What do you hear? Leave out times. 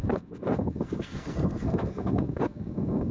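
Wind buffeting the microphone.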